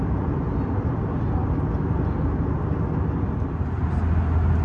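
Steady cabin noise of an Airbus A320 in cruise: a constant roar of engines and airflow, with a deeper low hum growing louder about four seconds in.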